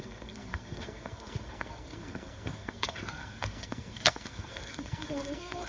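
Footsteps on a flagstone path: irregular short clicks and scuffs, the sharpest one about four seconds in, with faint voices in the background.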